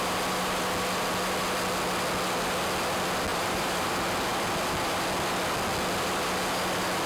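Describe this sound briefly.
Loud, unvarying machinery noise of a container ship's engine room.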